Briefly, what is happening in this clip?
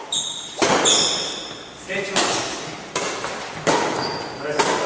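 Doubles badminton rallies in a large, echoing sports hall.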